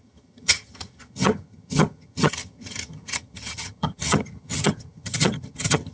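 Cleaver slicing an apple into rings on a bamboo cutting board: eight sharp knocks of the blade meeting the board, in two runs of four about half a second apart.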